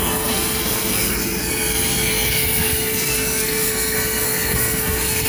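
Steady machine noise with a constant mid-pitched hum.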